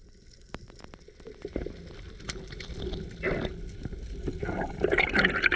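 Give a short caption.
Muffled underwater water noise on a spearfisher's camera.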